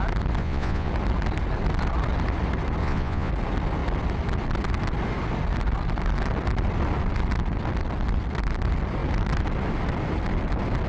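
Wind rushing and buffeting over the microphone of a camera carried on a moving motorcycle, with the bike's running and road noise underneath. It is loud and steady, with no letup.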